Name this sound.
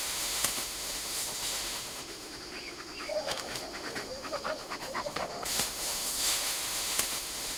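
dog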